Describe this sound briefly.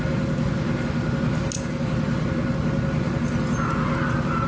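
Steady low hum of operating-room equipment, with faint muffled voices in the background and a few sharp clicks.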